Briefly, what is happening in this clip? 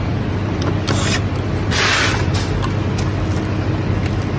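Steady low hum in the background.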